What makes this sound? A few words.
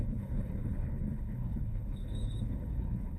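car engine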